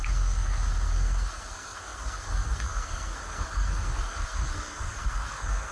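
Low, uneven rumble with a faint steady hiss, strongest in the first second and a half: handling noise from a handheld camera microphone as it pans across an empty room.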